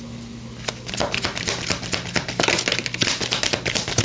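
A tarot deck shuffled by hand: quiet at first, then about a second in a quick, irregular run of sharp card snaps and flicks.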